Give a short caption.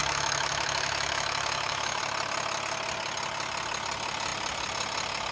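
2008 Maxxforce DT466 inline-six turbo diesel idling steadily, with its belt tensioner broken.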